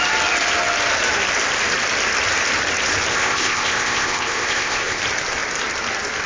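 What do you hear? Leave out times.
Crowd applauding.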